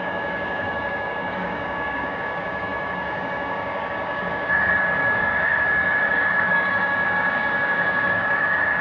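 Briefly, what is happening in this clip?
Jori TM807A portable cylinder boring and honing machine running with a steady hum and a high whine.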